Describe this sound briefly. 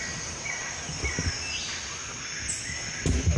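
Forest nature ambience: a steady high insect drone and regular pulsing chirps, with birds giving repeated short falling calls.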